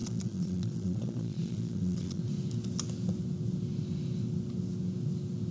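Steady low background hum with a fixed tone in it, over which a few light keyboard taps and clicks sound in the first three seconds as a stream name is typed.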